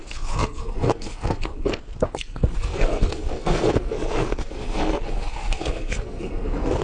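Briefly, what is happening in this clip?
Crushed ice being bitten and chewed close to a clip-on microphone: dense, continuous crunching and crackling.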